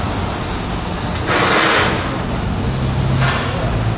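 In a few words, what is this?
air tool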